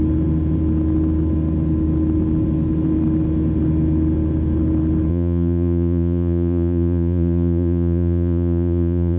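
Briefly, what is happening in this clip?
Cabin noise of a Boeing 737-700 in flight, heard beside its CFM56-7B turbofan engine: a loud, steady engine drone with a constant hum over a low rumble.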